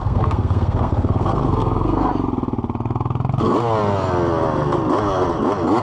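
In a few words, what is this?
dirt bike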